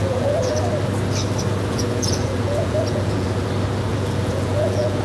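Small birds chirping in short, high, scattered notes, with a few low wavering calls in between, over a steady low hum.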